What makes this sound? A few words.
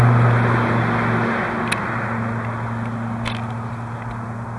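car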